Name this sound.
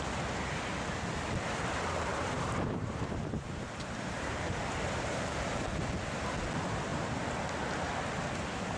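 wind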